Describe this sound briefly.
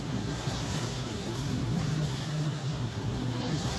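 Car ferry's engines running with a steady low drone under a wash of wind and churning water as the ferry gets under way.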